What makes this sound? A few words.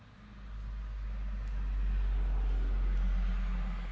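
vehicle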